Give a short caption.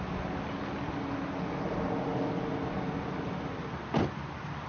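Steady hum of a car.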